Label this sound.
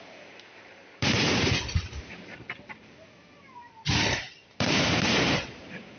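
fireworks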